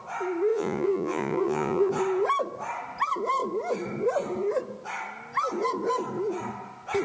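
A large dog whining and yowling. One long drawn-out whine is held for about two seconds, then comes a string of short cries that rise and fall in pitch.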